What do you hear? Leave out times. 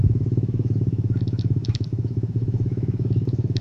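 A small engine running at a steady speed, a low even rumble with a fast regular pulse.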